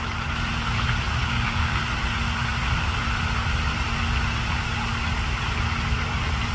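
Steady low rumble with a constant mechanical hum under a wash of hiss, unchanging throughout.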